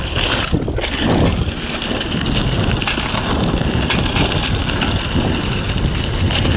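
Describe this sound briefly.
Mountain bike riding over a packed dirt trail: steady tyre and wind noise with frequent knocks and rattles from the bike as it goes over bumps, and wind buffeting the microphone.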